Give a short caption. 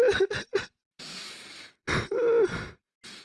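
A person crying: short sobbing, groaning outbursts broken by sharp gasping breaths.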